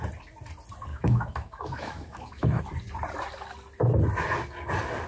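Water sloshing and splashing, with three heavier sloshes about a second and a half apart, as a cast net is worked in the river.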